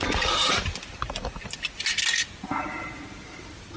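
Light jingling clatter of small handled objects in the first second, then a couple of sharp clicks about two seconds in.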